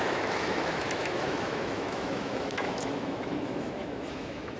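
Carrom striker flicked into the coins: two sharp clicks about a quarter-second apart near the middle, over a steady background noise.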